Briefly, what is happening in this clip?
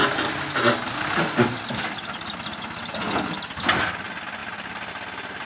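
Hook-lift garbage truck's engine revving, its pitch wavering up and down under load as the hydraulic arm hauls a loaded steel roll-off container up onto the truck bed.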